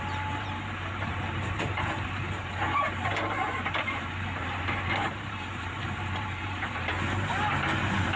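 JCB backhoe loader's diesel engine running steadily while its backhoe bucket digs into a sand pile, with occasional sharp clicks and knocks.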